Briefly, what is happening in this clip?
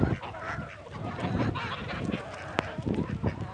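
A mixed flock of domestic chickens and ducks calling and clucking while they feed, with frequent short clicks of pecking.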